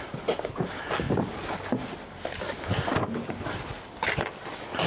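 Footsteps on gravel with an irregular string of sharp knocks and clatter as things are handled at a pickup truck's open tailgate.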